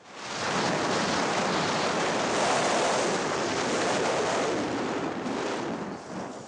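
Wind rushing and buffeting the microphone of a helmet-mounted camera during a parachute descent, steady and loud, easing off near the end.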